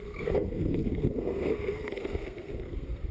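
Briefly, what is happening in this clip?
Skis sliding and scraping over packed snow during a fast downhill run, with wind rushing over the camera microphone.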